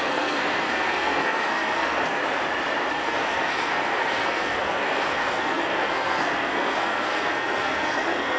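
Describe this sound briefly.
Freight train of open coal wagons rolling past at speed: a steady, loud rumble and rattle of steel wheels on the rails, with a faint high wheel squeal running through it.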